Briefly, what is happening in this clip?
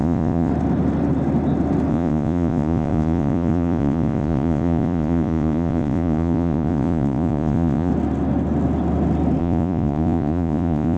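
Steady cabin roar of a Boeing 737-800 in cruise, the engines and rushing air heard from a passenger seat.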